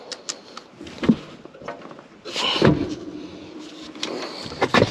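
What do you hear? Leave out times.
Milwaukee cordless drill/driver driving screws in short runs.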